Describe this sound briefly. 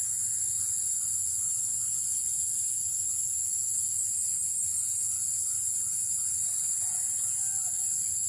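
Steady high-pitched chorus of insects, such as crickets.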